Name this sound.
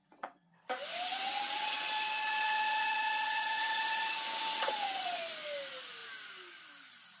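router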